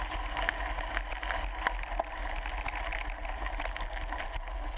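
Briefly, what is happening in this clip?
Steady riding noise from a mountain bike on a gravel track: wind buffeting the microphone under tyres crunching over gravel, with many small clicks and rattles.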